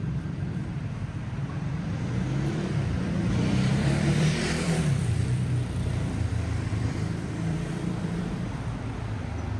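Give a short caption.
Road traffic on the adjacent street, with a steady hum of engines and tyres.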